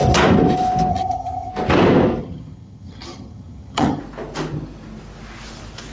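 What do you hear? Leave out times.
Interior door being opened and shut.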